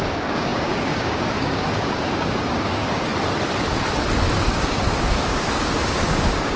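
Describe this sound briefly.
Water running steadily through a small dam spillway, a constant even rush with no let-up.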